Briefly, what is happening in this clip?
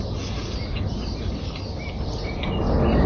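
Outdoor ambience with small birds chirping faintly.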